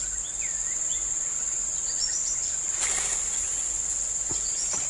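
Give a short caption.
Insects buzzing in one steady high-pitched drone, with a few faint short chirps over it.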